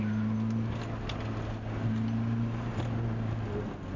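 Car engine running under way at a nearly steady pitch, with a few short sharp ticks over it.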